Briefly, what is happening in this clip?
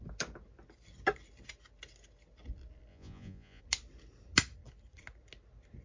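Print supports snapping off a 3D-printed plastic part by hand: a series of sharp cracks and clicks with pauses between.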